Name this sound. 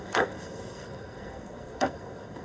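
knock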